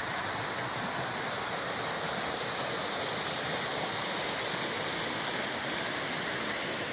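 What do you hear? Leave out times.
Small waterfall pouring and splashing down over rocks: a steady, even rush of falling water.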